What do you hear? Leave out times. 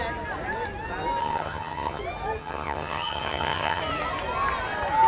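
Many overlapping voices of softball players and onlookers calling out across the field.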